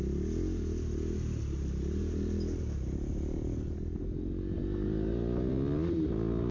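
KTM 390 Duke's single-cylinder engine pulling away and accelerating, its note climbing over the last couple of seconds as road speed rises. The sound cuts off abruptly just before the end.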